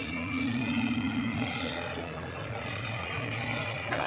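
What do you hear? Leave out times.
Case 851EX backhoe loader's diesel engine running under hydraulic load as the backhoe arm works.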